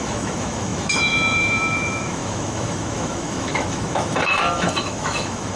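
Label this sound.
ratchet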